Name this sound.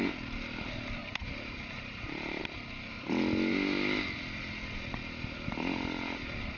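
dirt bike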